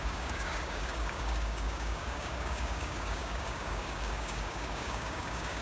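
Wind buffeting the microphone, a low rumble that swells and drops, over a steady hiss of outdoor city background noise.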